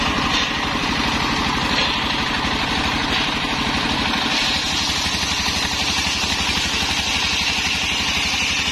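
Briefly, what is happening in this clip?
Small mobile sawmill's stationary diesel engine running steadily, belt-driving a large circular saw blade.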